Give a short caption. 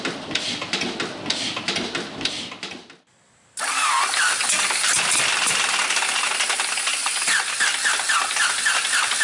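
Large horizontal Deutz MK260 diesel engine running with a steady rhythmic clatter.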